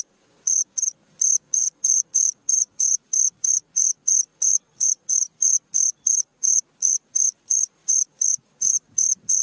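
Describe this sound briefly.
A cricket chirping in a steady rhythm.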